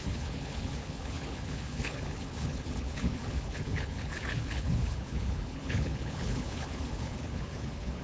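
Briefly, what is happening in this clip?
Steady low rumble of vehicle road noise and wind, with a few faint ticks.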